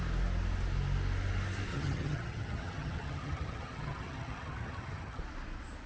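A road vehicle passing close by on a city street, its low engine rumble loudest at the start and fading over the next few seconds.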